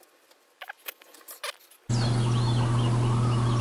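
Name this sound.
birds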